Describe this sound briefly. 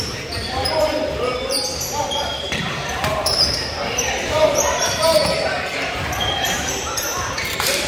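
Basketball game in a large gym: a ball bouncing on the hardwood floor again and again, under a continuous hubbub of indistinct voices from players and spectators.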